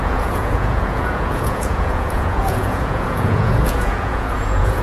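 City street ambience: a steady low rumble of road traffic, with no single sound standing out.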